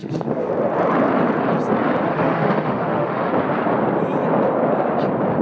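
Wind buffeting a phone's microphone: a loud, steady rushing rumble.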